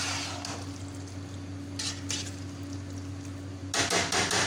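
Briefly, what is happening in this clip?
Metal slotted spatula stirring and scraping thick, creamy penne pasta in a saucepan, in several short bursts.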